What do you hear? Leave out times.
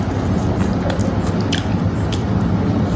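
A person eating roti and vegetable curry by hand from a steel plate: close-up chewing and mouth smacks with scattered sharp clicks.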